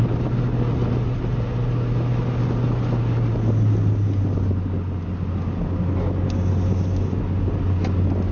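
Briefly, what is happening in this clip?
A 1993 Toyota MR2's turbocharged 3S-GTE four-cylinder, heard from inside the cabin over steady road noise.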